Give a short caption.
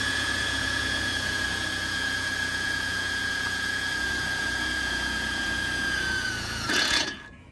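Cordless drill driving a self-tapping screw through a steel frame tie into a steel column.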